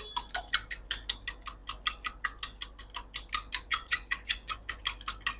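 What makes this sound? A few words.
fork and bowl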